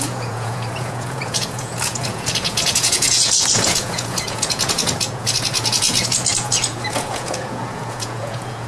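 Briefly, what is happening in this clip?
European goldfinches at a seed feeder.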